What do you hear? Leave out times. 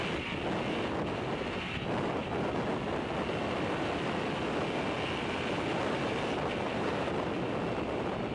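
Race car engine heard from inside the cockpit at racing speed on a wet track, loud and steady over a constant hiss.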